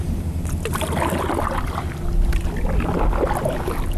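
Kayak paddle strokes: the paddle dipping in and pulling through the water, with light splashes, drips and small knocks. A steady low hum runs underneath.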